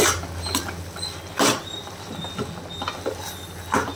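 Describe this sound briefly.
Steel ladle stirring spice powders into a thick mixture of vegetables in a metal pot, knocking and scraping against the pot's sides in sharp, irregular clinks.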